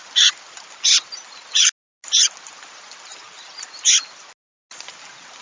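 Eurasian jay at a seed-tray feeder, with five short harsh, scratchy sounds about half a second to two seconds apart over a faint hiss, sped up to double speed. The sound drops out for a moment near the end.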